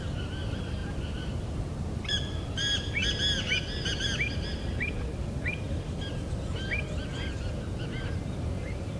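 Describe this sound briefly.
Birds calling outdoors: short chirps scattered throughout.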